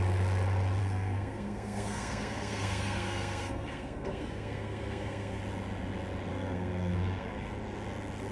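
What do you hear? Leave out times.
NOBAS UB 1233 hydraulic crawler excavator working: its diesel engine drones at a steady pitch, growing louder and softer as the machine digs and swings, with a few brief metallic knocks from the bucket and boom.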